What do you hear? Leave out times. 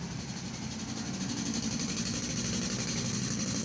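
A motor vehicle engine running near the microphone.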